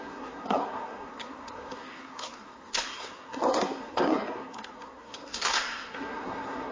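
Sharp plastic-and-metal clicks and clacks as a Quik Drive collated-screw attachment is snapped onto a screw gun and its extension and feed head are handled, about six irregularly spaced, some doubled.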